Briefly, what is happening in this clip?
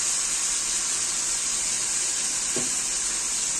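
Onion-tomato masala frying in mustard oil in a pan, a steady sizzle.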